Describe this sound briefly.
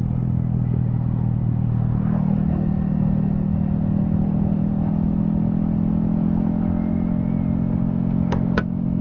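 Yamaha XSR155's single-cylinder 155 cc engine running steadily under way, heard from the rider's helmet, its note dropping and picking up again a few times as the throttle changes.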